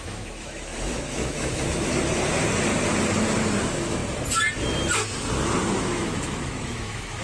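A Ford chiva truck's engine running and revving as the stuck bus works in the mud, getting louder about half a second in. Two sharp knocks, about half a second apart, come near the middle.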